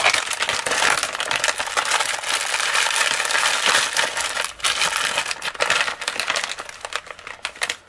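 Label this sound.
plastic bag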